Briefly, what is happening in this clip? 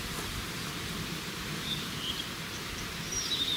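Forest songbirds singing, with repeated short high chirps and trills from several birds, over a faint low rumble.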